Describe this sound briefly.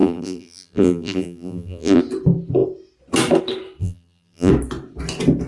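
Pliers gripping and twisting a rusted wire out of a hole in an old wooden hand-saw handle: irregular metal clicks and scraping creaks of the wire against the wood, in short bouts with brief pauses.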